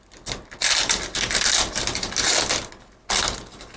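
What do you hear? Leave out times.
Foil wrappers of Donruss Basketball hobby card packs being torn open and crinkled by hand, in three bursts of crackling and tearing.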